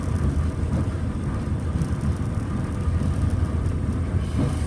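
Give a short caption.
Running noise of the RETRAM, a vintage ex-Stuttgart GT4 articulated tram, heard from its cab as it rolls slowly along street track: a steady low rumble of motors and wheels on the rails.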